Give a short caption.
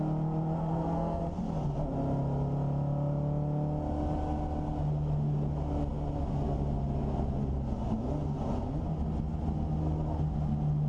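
Triumph Dolomite Sprint race car's 16-valve slant-four engine heard from inside the cabin under hard driving, its note climbing through the revs and dropping back at each gear change or lift, several times over.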